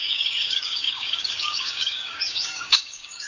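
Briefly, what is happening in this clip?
A dense chorus of birds chirping and calling, many overlapping quick notes and slurred whistles.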